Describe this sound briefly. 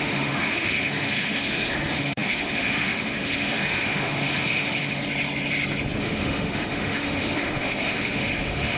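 Class 52 'Western' diesel-hydraulic locomotive's twin Maybach engines working hard at the head of the train, a loud, steady drone heard from an open carriage window along with wheel-and-rail noise and wind.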